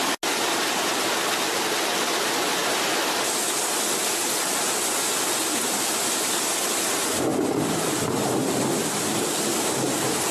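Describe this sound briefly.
A steady downpour of rain.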